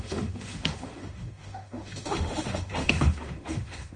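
Ferrets playing on a hardwood floor: quick, irregular clucking chirps, the ferrets' dooking, mixed with the patter of their paws scampering.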